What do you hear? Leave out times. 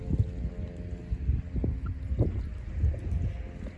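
Wind gusting over the microphone by the sea.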